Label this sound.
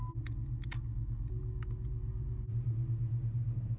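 car engine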